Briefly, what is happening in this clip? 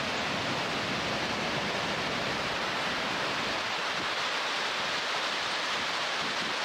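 Steady rush of a mountain stream cascading over rocks, slowly growing louder.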